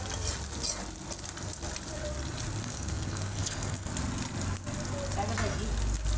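Chicken pieces sizzling as they fry in hot oil in a kadai, a steady hiss with sharp crackles here and there.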